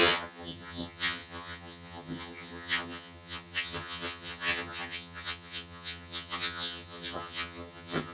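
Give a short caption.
Soft, close-up chewing and biting of fried chicken lollipop and stir-fried noodles, with frequent short crunches and wet mouth clicks.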